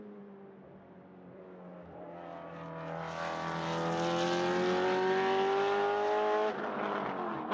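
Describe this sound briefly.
Ford Cosworth DFL 90° V8 of a Tiga GC289 Group C2 racing car running hard on track, its pitch climbing as it accelerates.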